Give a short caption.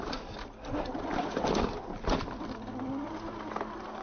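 Electric fat-tire bike riding over a rough trail: irregular rattles and knocks from the bike jolting over the ground.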